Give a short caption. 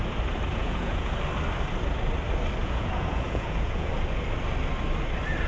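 City street traffic: cars driving past with a steady rumble of engines and tyres.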